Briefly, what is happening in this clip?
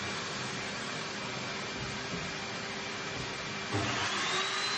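A steady motor noise runs first.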